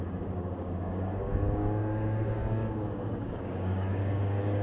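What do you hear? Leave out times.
Vespa scooter's single-cylinder engine running at cruising speed, with wind rumbling on the microphone.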